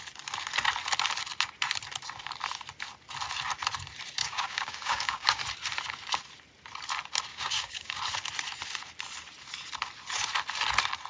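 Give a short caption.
Loose die-cut paper stickers rustling and crackling as fingers riffle and flick through a tightly packed stack, with many small paper clicks.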